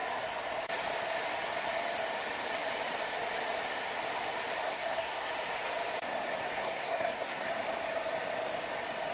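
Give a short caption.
Horizontal band sawmill blade cutting through a large log: a steady hum over an even rush of sawing noise.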